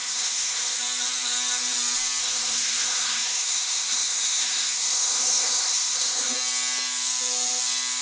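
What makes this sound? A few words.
angle grinder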